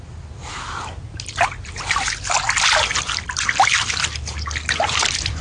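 Shallow water splashing and sloshing as a hand moves through it, a run of quick wet splashes starting about one and a half seconds in.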